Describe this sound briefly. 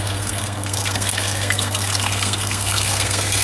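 Windshield washer fluid pouring steadily from a gallon jug into the plastic filler neck of a 2006 Grand Caravan's washer fluid reservoir, a continuous trickling splash.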